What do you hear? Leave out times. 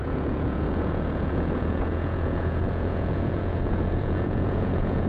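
Motorcycle engine running at road speed, with wind rushing over the microphone. The engine note holds fairly steady and shifts in pitch a few times.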